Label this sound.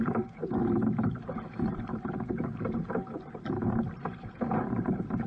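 kayak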